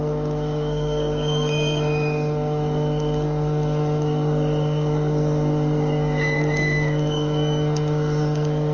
Kaliningrad, Russia, electromagnetic field under the bridge
standing under the bridge with electromagnetic antenna and listening to the traffic above